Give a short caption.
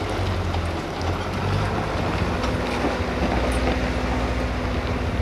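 Farm tractor's diesel engine running steadily as it tows a loaded trailer away over a level crossing, the sound slowly fading as it moves off. A few light knocks from the trailer jolting over the crossing.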